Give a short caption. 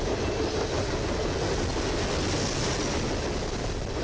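Coal hopper cars of a freight train rolling past close by, a loud steady rumble with the wheels clacking over the rail joints.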